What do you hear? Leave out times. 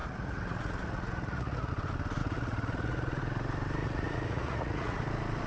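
Royal Enfield Himalayan 450's single-cylinder engine running on a rough trail, its pitch rising and falling as the throttle opens and closes.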